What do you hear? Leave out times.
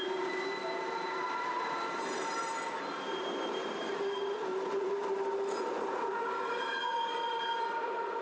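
Box cars of a freight work train rolling past close by. Their steel wheels squeal, with several thin high tones that come and go over the rumble of the cars.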